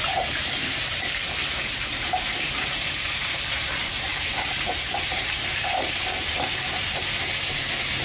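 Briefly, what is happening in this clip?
A stone roller grinding mustard seeds into a wet paste on a flat stone grinding slab: a steady gritty scraping and rubbing.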